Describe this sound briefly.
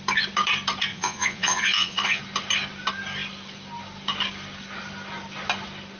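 A utensil clicking and scraping against a red plastic strainer as grated cucumber is pressed to strain out its juice.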